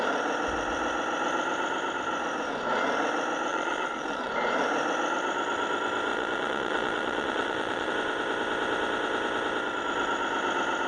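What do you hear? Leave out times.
Simulated diesel truck engine from a radio-controlled model truck's sound module, running steadily.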